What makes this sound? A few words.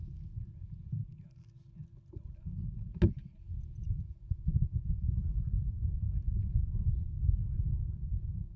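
wind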